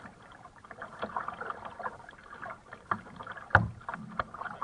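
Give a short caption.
Double-bladed kayak paddle dipping into sea water, splashing and dripping in repeated surges as the blades enter the water on alternate sides, with water lapping against the plastic sit-on-top hull.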